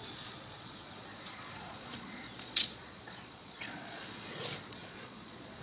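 Sharp fingernail clicks of nits being crushed between the thumbnails: a few spaced clicks, the loudest about two and a half seconds in and another near the end, with a short rustle of fingers working through hair in between.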